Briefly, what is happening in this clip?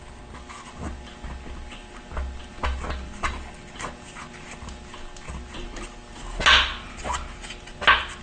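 Irregular metal clicks, taps and clatter of a screwdriver working at the valve lifters in a Farmall Super M engine block, with some lifters refusing to come out. A faint steady hum runs underneath.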